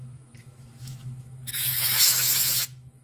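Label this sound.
air gun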